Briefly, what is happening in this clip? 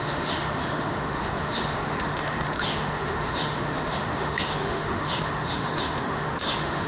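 Small birds chirping in short, quick calls over a steady hum of distant city traffic.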